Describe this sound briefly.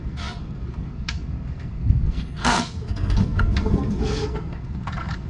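Scattered knocks and clinks of hand tools and scooter parts being handled during assembly.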